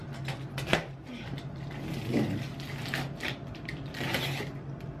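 Large cardboard box being handled and shifted: rustling and scraping of cardboard with a few knocks, the sharpest about a second in, over a steady low hum.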